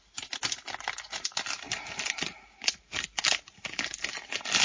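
Nail stampers and their plastic parts handled on a desk: irregular quick clicks, taps and light rattles.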